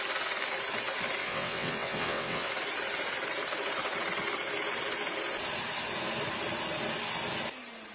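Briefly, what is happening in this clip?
Arno electric hand mixer running steadily, its beaters whipping egg whites in a stainless steel bowl toward stiff peaks.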